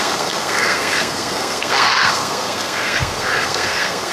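A few short, harsh waterfowl calls over a steady background hiss, the loudest about two seconds in.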